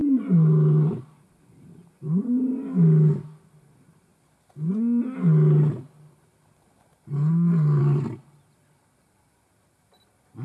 Sound effects > Animals
A very special sound of a male African lion calling for his brother. Recorded at Manyoni game reserve in KZN South Africa. I kept is raw so a little wind noise in the beginning and also can loop the sound.
Lion, Field-recording, calling, Nature